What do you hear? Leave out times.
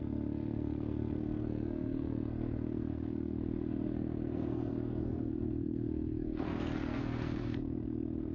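Dirt bike engine running steadily at idle, its pitch drifting slightly.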